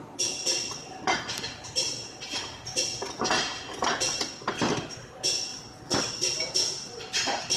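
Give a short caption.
Hand tools and steel suspension parts clinking and knocking in a long series of short metallic strikes, each with a brief high ring.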